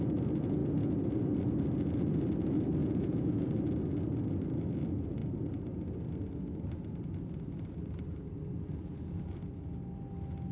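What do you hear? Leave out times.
Airbus A320 landing, heard from inside the passenger cabin: a loud steady rumble of engines and runway roll.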